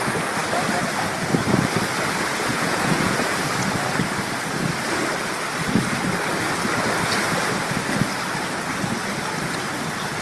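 A steady rushing noise, with wind buffeting the microphone in irregular low gusts.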